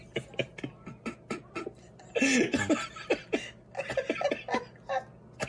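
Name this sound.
laughter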